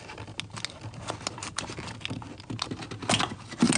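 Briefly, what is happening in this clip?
Scattered clicks, taps and short scrapes of hands and hard plastic parts being worked in an engine bay as a throttle sensor is worked loose from its housing.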